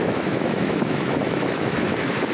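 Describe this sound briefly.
Heavy storm surf breaking and washing up the beach, with wind buffeting the microphone.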